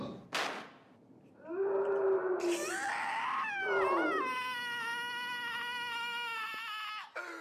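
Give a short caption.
A person crying and screaming.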